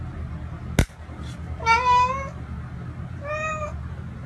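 A single sharp click from a cat-food can, then a ginger cat meowing twice: a longer meow that rises and falls and a shorter one after it. A steady low hum runs underneath.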